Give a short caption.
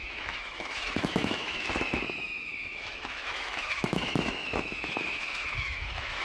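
Aerial fireworks display: shells launching and bursting with sharp bangs over a high whistling tone that falls slightly in pitch and repeats.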